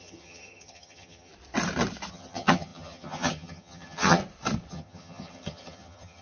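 Corrugated cardboard box being torn open by hand, about five short rips starting around one and a half seconds in.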